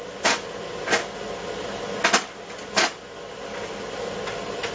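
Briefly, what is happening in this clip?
A red-hot 21-pound silver ingot being knocked out of its mould and set down on the bench.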